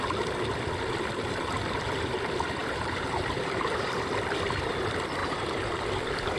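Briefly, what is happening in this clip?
Pond water draining into an overflow pipe through a caged drain guard, a steady rushing gurgle.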